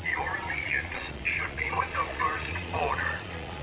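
A filtered, radio-style amplified voice speaking in short phrases over a loudspeaker, with a steady low rumble underneath.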